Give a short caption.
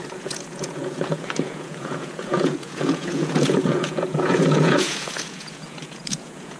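Handling noise from a tree climber working in the canopy: irregular scraping and rustling against branches and leaves, with scattered small clicks of rigging hardware and steel cable.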